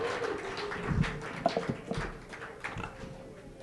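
A small audience's scattered claps and brief calls, dying away.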